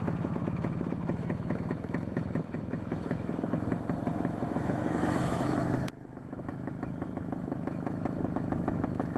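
Motorcycle engine running steadily under way, heard from the rider's seat. About five and a half seconds in there is a sharp click, the sound drops quieter and then builds back up.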